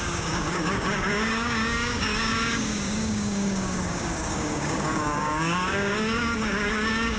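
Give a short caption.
Two-stroke racing kart engine heard from onboard at speed, its note climbing as it accelerates out of each corner and dropping as it brakes for the next, over and over through the lap.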